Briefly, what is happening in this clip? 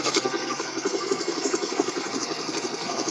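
Singer three-thread serger (one needle, two loopers) running steadily at speed as it stitches and trims a seam.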